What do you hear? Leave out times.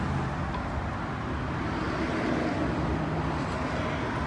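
Light metallic clicks and jingles of an old Weiser door handleset and key being handled.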